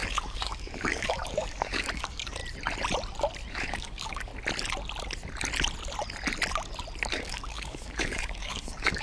inside the pool, mariborski otok - whirl ... in pool